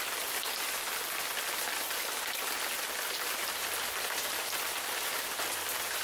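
Steady, even hiss of rain with scattered small ticks of drops, holding at one level throughout.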